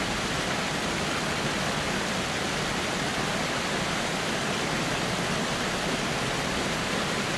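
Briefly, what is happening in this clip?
Large waterfall plunging onto rocks and into the white-water torrent below, a steady, even rush of falling water.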